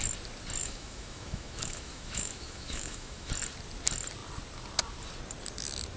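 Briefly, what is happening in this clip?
Spinning reel being cranked on a lure retrieve.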